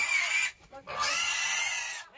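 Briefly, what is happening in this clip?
A domestic pig squealing in distress as it is caught and held by people, long loud squeals one after another with short breaks.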